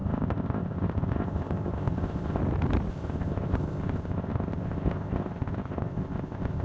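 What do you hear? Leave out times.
Wind buffeting the microphone.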